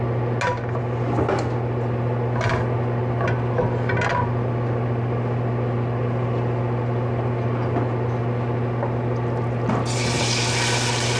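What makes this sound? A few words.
frying food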